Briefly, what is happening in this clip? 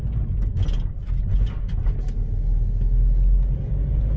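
Car's engine and tyres rumbling steadily from inside the cabin as it drives slowly along a road.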